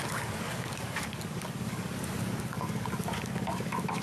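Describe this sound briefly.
A hot drink being stirred with a wooden stick in a steel mug: liquid sloshing.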